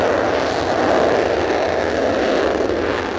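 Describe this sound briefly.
Mitsubishi F-2 fighter's single F110 turbofan whining steadily at low power while taxiing.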